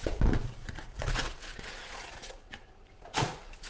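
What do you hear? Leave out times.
Plastic wrapping torn off a sealed Panini Contenders Football card box and crumpled: irregular crinkling and tearing in bursts.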